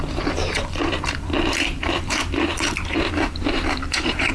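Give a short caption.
Close-up crunching and chewing as crisp lettuce leaves are bitten and chewed, a rapid, irregular run of sharp crunches with wet mouth sounds, a few louder bites standing out.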